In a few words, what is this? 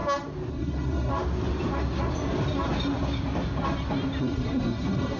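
train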